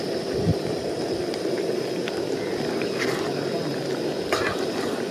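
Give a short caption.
Chicken liver curry simmering and sizzling in a pan on a portable gas stove, with a steady hiss.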